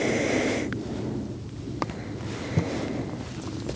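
A breath through a respirator mask during the first second, then a low hiss with two faint clicks.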